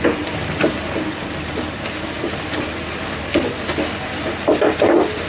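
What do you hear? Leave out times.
Spatula scraping and knocking against a metal pan while stirring rice flour into simmering spiced water to make a thick dough. The strokes come irregularly.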